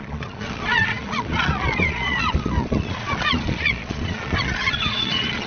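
A flock of gulls calling, many short overlapping cries at once, as they swarm and settle on the water close by. A low steady hum runs underneath.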